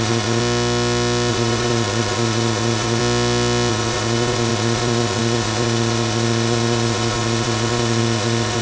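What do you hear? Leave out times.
Loud, steady electrical mains hum: a low buzz with a stack of unchanging tones above it, never varying.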